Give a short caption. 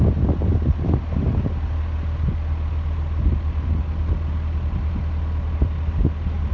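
Heavy diesel engines of construction machinery running at idle, a steady low rumble.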